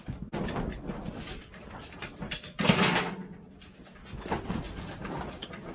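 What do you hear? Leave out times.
Irregular metal knocks, clanks and rattles as a tiller attachment is worked onto a garden tractor's hitch with a floor jack.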